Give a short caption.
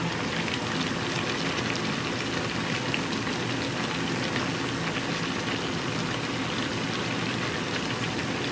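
Adobong chicken with potatoes cooking down in a pot: a steady sizzling and bubbling hiss with fine crackles.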